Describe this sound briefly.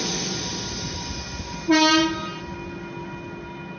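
NSW TrainLink New Intercity Fleet electric train departing with a steady electric hum.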